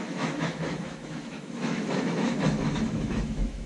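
Irregular rustling and knocking of people moving about a room and handling things, with a low rumble coming in about three seconds in.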